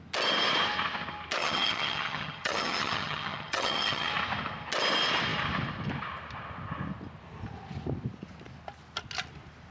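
UTAS XTR-12 semi-automatic 12-gauge shotgun fired five times in quick succession, about one shot a second, each shot trailing off in a long echo. A few light clicks follow near the end.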